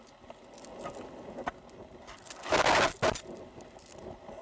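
Small metal pieces jingling and clicking, like keys or duty-belt gear moving with the officer. Nearly three seconds in there is a loud rustle, as of clothing brushing the body camera's microphone.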